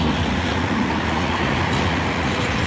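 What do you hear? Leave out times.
Bombardier Cityrunner low-floor tram running past close by: a steady rumble of wheels on rail, with a faint motor whine that rises and falls, over road traffic.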